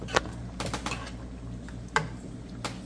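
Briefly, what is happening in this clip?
A metal ladle clinking against the pot and the plate as curry gravy is spooned on: a few sharp clicks, irregularly spaced, over a steady low hum.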